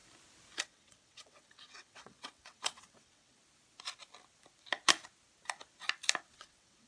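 Small scissors snipping through paper, a series of short, irregular snips that come more often in the second half.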